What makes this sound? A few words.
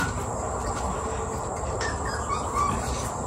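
insects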